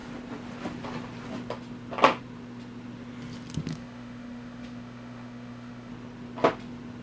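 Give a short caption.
Board-game miniatures and their box being handled and packed away: scattered small clicks and rustles.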